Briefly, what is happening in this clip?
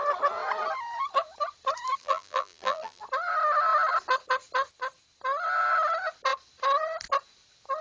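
Backyard hens clucking and calling right at the microphone, in drawn-out calls and quick runs of short clucks.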